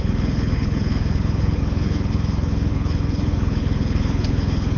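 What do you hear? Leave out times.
Small gasoline engine of a Woodland Mills portable bandsaw mill running steadily.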